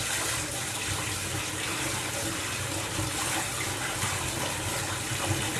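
Bathtub tap running steadily, the water being brought to the right temperature for a dog's bath.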